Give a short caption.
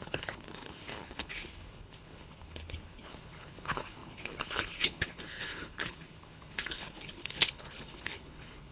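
Glossy catalogue pages being flipped quickly by hand.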